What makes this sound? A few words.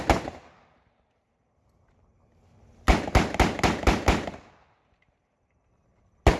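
rifle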